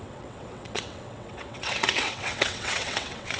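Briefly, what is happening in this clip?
Scorched sublimation paper crinkling and crackling in several bursts as it is peeled off a freshly pressed mug, with a few sharp clicks between them.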